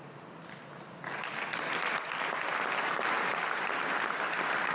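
Audience applauding: many hands clapping break out about a second in and keep going.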